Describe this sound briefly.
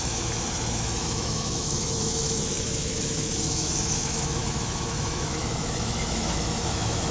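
Sonalika Sikander RX 50 tractor engine running steadily under load, driving a Dashmesh 517 straw reaper through the PTO; the reaper's cutter, drum and blower add a broad steady hiss over the engine's hum. The tractor is set at about 1600 rpm.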